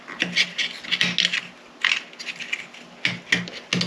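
Irregular light plastic clicks and snaps from a seat heater switch's housing being worked apart by hand as its clips release, with a few heavier clicks near the end.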